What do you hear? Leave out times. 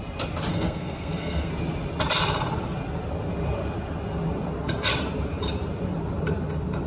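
Kitchen utensils and dishes clinking and clattering at a counter during food preparation, in scattered sharp knocks over a steady low hum.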